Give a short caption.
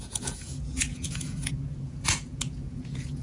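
Round-nose pliers working thin wire through a plastic bottle cap: faint scratching and handling, with a dozen or so sharp metal clicks scattered through.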